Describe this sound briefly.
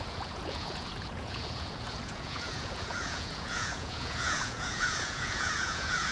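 Nature soundscape.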